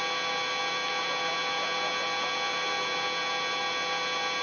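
Eurocopter EC135 helicopter in cruise flight: a steady hum and whine of several unchanging tones from its turbines, gearbox and rotors, heard inside the cockpit on the live audio feed.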